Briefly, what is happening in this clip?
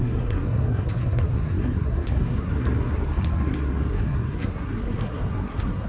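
A steady low outdoor rumble, with faint, irregular light clicks scattered through it.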